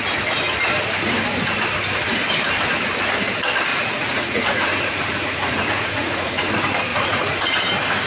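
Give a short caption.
Bottling-line machinery running steadily with a low hum, and glass bottles on the conveyor clinking and clacking against each other in many quick, irregular knocks.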